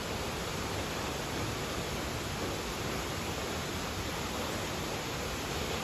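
Pulhapanzak waterfall's falling water, a steady dense rush of white noise with no pauses or changes in level.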